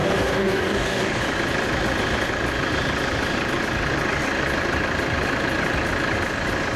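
Truck engine idling steadily, a constant even running sound with no change in pace.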